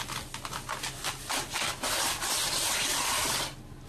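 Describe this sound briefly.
Hands digging through and squeezing grainy sand-cement mix in a plastic bucket: irregular gritty crunching, crackling and rustling swishes of the grains as they shift and crumble.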